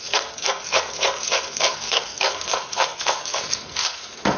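Twist-top Kirkland black pepper grinder being turned by hand, grinding peppercorns in quick, even rasps, about three to four a second. A louder knock comes near the end.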